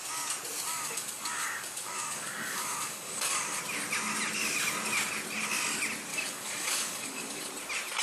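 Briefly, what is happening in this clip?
Birds calling over and over, many short crow-like caws.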